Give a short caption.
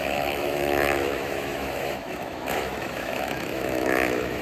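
A motorcycle and a small hatchback car running hard as they circle the vertical wooden wall of a well-of-death pit.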